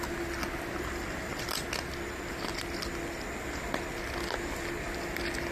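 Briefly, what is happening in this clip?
Shiba Inu gnawing a boiled chicken carcass.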